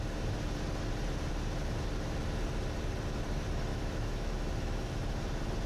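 Piper Warrior's four-cylinder Lycoming piston engine and propeller droning steadily in cruise-descent at reduced power, with airflow noise over the airframe.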